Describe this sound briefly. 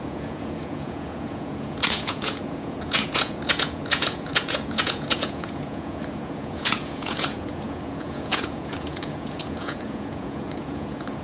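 Close-up handling of a small vinyl capsule-toy figure on a metal ball chain: irregular sharp clicks, ticks and crinkles from the chain and the toy's paper party-horn tongue, in several bursts with pauses between.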